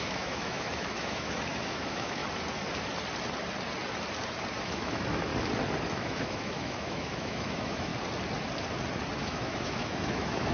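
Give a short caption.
Heavy rain pouring down steadily, a dense even hiss of drops on wet paving.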